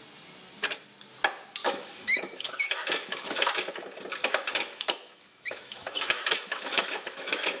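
Old Chaise Vega single-cylinder stationary engine being turned over by hand in an attempt to start it: a rapid, dense clatter of mechanical clicks and rattles, with a short pause about five seconds in.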